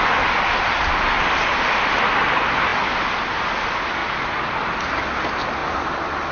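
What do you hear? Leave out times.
Four CFM56 jet engines of an Airbus A340-300 at takeoff thrust during the takeoff roll: a steady rushing noise with a low rumble beneath.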